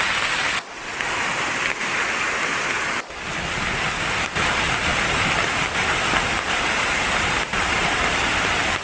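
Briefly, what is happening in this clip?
Steady rain with rushing water.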